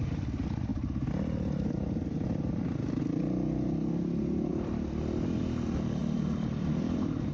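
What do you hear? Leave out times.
Dirt bike engine running hard, heard from on board, its pitch rising and falling steadily with throttle and gear changes.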